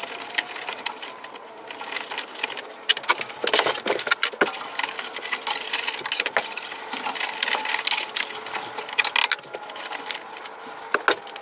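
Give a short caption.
Hand-cleaning work in an air handler's condensate drain pan: irregular clicks, knocks and light scraping as a scrub brush and rag are worked through the pan.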